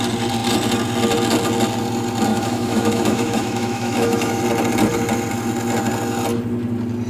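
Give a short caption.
JET vertical bandsaw cutting aluminum plate, its blade speed turned up for aluminum.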